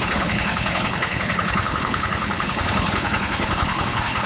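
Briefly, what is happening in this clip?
Single-cylinder diesel engine of a two-wheel hand tractor running steadily as it pulls a tiller through paddy mud.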